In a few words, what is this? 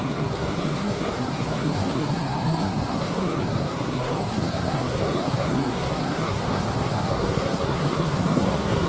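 surf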